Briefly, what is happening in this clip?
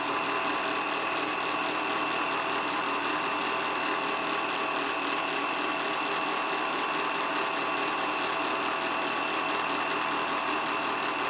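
8mm film projector running: a steady mechanical whirr and clatter from its motor and film transport, with a constant high whine over it.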